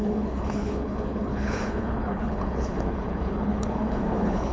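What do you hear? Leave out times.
Royal Enfield Himalayan's single-cylinder engine running steadily at low revs with the bike still in gear.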